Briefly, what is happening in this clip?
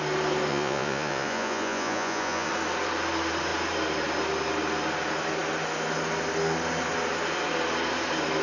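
Shark DuoClean upright vacuum cleaner running on carpet as it picks up dog hair and tumble-dryer lint.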